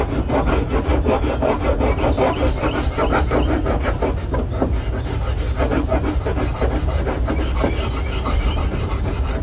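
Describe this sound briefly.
Metal hand file scraped back and forth against the edge of a car's bumper at the wheel arch, in runs of quick strokes broken by short pauses.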